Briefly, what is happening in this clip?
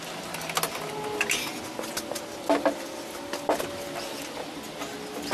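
Irregular metallic clicks and clinks of hand tools working on a car engine.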